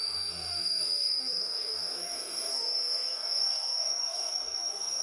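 Mini jet turbine engine on a Traxxas X-Maxx RC truck running with a loud high-pitched whine over a rushing exhaust, the whine rising slowly in pitch as it spools.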